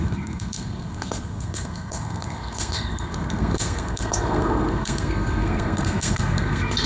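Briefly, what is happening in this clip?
Popcorn popping in a pan set in a wood bonfire, mixed with the fire's crackle.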